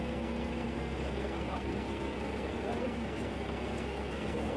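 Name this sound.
vehicle engine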